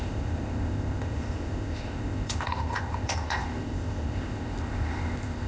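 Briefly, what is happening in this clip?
Sharp metallic clicks and taps in a few small clusters, from a combination spanner being fitted to and worked on a brake caliper's bleed nipple, over a steady low hum.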